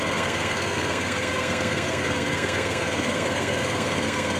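Boat engine running steadily, heard from on board the moving boat: a constant, unchanging drone.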